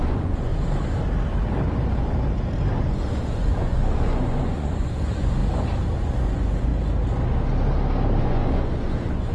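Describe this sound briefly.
A steady, loud low engine rumble with a faint high whine that comes and goes several times.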